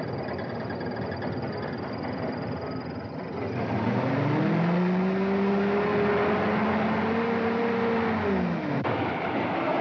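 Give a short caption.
Willys jeep engine running as the vehicle drives.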